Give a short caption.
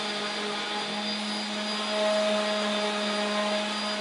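DeWalt electric hand sander running steadily, sanding the edges of a wooden board with 220-grit sandpaper: a constant motor hum with a sanding hiss.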